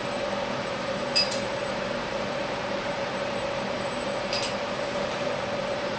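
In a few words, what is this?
wrench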